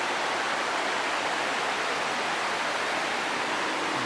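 Steady, loud rain falling, an even rushing hiss with no breaks.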